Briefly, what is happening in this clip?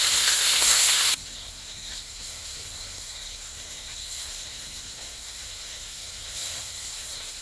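Turmeric-coated hilsa fish pieces frying in hot oil in an iron kadai: a loud, steady sizzle.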